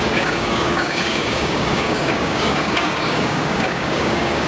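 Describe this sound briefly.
Wheeled excavator's diesel engine running steadily under hydraulic load while its octopus sleeper handler spreads and lowers concrete sleepers.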